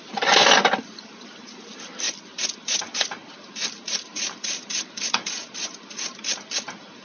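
A small stiff brush scrubbing a hand-blender motor's armature in quick short strokes, about four a second, with a louder rustling knock about half a second in.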